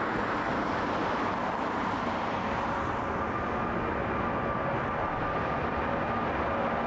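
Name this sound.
jet engine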